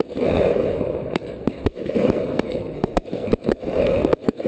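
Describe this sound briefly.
Fireworks display heard at close range.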